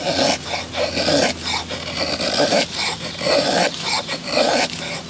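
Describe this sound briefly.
O1 tool-steel bushcraft knife shaving curls down a wooden stick to make a feather stick.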